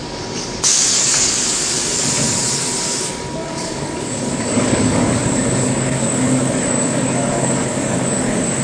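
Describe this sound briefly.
Cash register paper roll slitting and rewinding machine.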